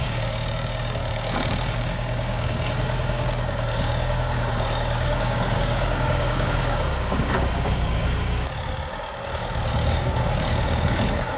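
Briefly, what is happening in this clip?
Kubota M7040 tractor's diesel engine running under load as its front blade pushes soil, the engine note shifting up and down.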